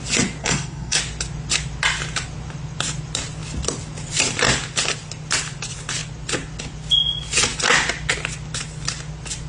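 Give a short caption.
Tarot cards being handled and laid down on a table: irregular sharp snaps and slaps of card on card and on the tabletop, over a steady low hum.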